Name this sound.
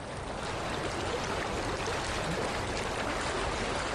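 ambience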